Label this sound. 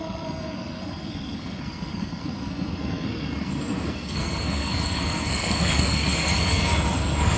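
diesel locomotive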